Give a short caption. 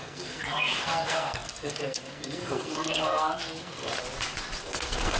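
Domestic pigeon cooing in short pitched calls: a newly paired male courting and driving his hen.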